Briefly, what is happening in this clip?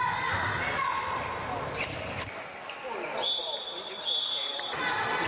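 A handball bouncing and being passed on an indoor court, echoing in a large hall.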